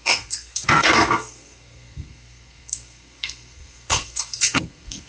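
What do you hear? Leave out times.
Metal RC crawler suspension links, pliers and a hex driver handled on a workbench, making a series of sharp irregular clicks.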